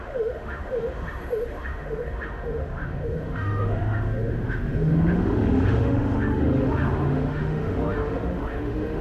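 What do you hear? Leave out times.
Emergency vehicle siren on a city street: a fast yelp.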